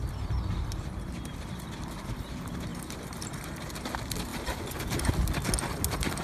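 Hoofbeats of a horse loping on soft sand arena footing, a run of dull thuds as it circles.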